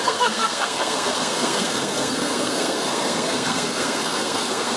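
Water rushing and splashing out of a yellow inflatable whitewater raft as it is heaved up onto its side to drain, pouring steadily into the shallow river.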